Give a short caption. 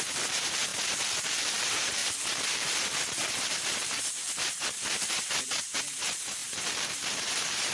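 Compressed-air blow gun hissing loudly and without a break as it blasts caked dust out of a Suzuki Wagon R's radiator, the hiss wavering as the nozzle is moved across the core. The radiator is clogged with dust.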